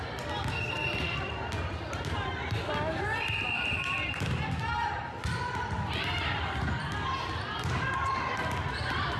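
Volleyballs bouncing and being struck in a gymnasium, scattered sharp knocks over constant echoing crowd chatter.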